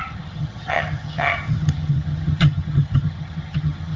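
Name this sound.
dashboard trim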